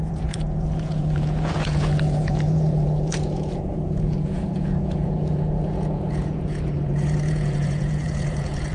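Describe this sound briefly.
Steady low mechanical hum, like a motor running, with a few faint clicks and knocks.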